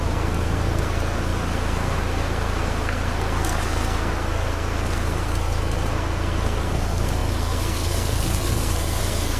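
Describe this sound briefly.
Steady outdoor ambience: an even, rain-like hiss over a constant low rumble.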